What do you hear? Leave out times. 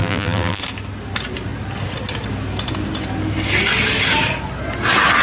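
Plastic toy vehicles handled and pushed across a wooden tabletop: wheels rolling and scraping, with many short clicks and knocks from plastic parts and glass marbles, over a steady low hum.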